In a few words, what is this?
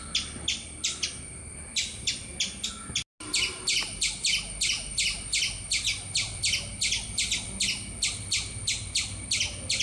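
animal call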